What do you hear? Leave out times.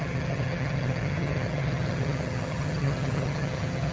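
Kubota DC-105X combine harvester's diesel engine running steadily as the machine drives on its tracks, growing slightly louder as it comes closer.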